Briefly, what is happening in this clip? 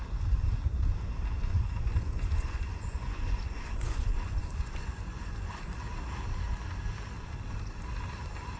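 Wind buffeting the microphone: a low, irregular rumble.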